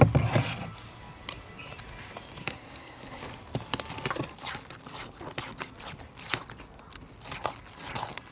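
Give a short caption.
Metal spoon stirring flour-and-water batter in an aluminium bowl: irregular scraping and sharp clinks of the spoon against the bowl.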